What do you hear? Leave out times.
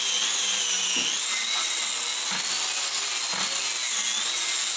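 Small electric angle grinder with a wire brush running against a crankshaft end, scrubbing it clean. Its whine wavers up and down in pitch as it is pressed on and eased off.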